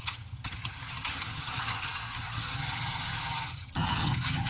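Skateboard wheels rolling on pavement, with a couple of sharp clicks. About four seconds in, a loud clatter as the board hits the waxed ledge and grinds along it.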